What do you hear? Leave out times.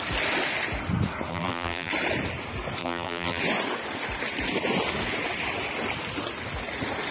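Small waves washing onto a pebbly river shore, mixed with wind on the microphone.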